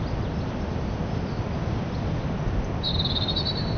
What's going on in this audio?
Windy UK Woodland in late Winter with European Robin singing
Unprocessed wildtrack audio recorded with a Tascam DR-22WL with a Rycote softie on the ground in a woodland in North Somerset (Weston-super-Mare) in late winter. There was a strong wind in the canopy above, which was ebbing and flowing throughout the recording. Buds were just starting to burst on smaller tress and this was recorded at 11AM in the morning, during a lull while no visitors were walking through the area. The surrounding vegetation was mostly large beech trees, with undergrowth of ash and a very big holly bush, from which a European Robin (Erithacus rubecula) was singing. A pretty clean recording, if you're looking for something wind the sound of wind in it, but otherwise the wind is quite loud and might be distracting. A second version was recorded just before this, and is included in this same collection.